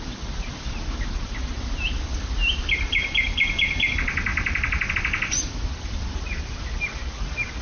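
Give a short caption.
Nightingale singing in three phrases with pauses between. Each phrase opens with short whistled notes and breaks into a rapid trill of repeated notes. A faint low rumble lies underneath.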